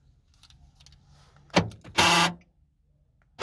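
Handling noises inside a small car cabin: a sharp click about halfway through, a brief squeaky creak right after it, and a knock near the end.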